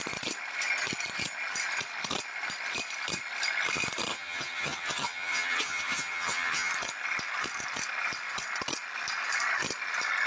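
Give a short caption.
Automatic bandsaw-blade sharpening machine running, its abrasive grinding wheel rasping against the blade's teeth over a steady, regular clicking of the machine.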